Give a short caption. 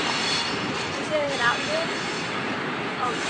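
Diesel switcher locomotive engine running steadily as the locomotive moves along the track, with a continuous drone that swells and eases a little but never stops.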